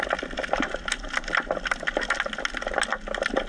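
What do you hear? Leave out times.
Underwater crackle from snapping shrimp on a rocky reef: a dense, continuous patter of sharp clicks.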